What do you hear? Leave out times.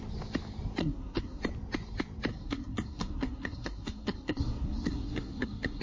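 Batoning with a Belmont Yamato BM-164 stainless-steel field knife: a log strikes the knife's spine again and again to drive the blade down through a stick of firewood.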